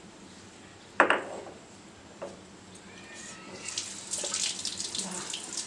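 A sharp knock about half a second in, then from about halfway tap water splashing onto a stone grinding slab as wet ground poppy-seed paste is rinsed and gathered by hand.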